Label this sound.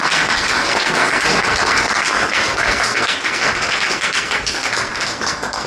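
applause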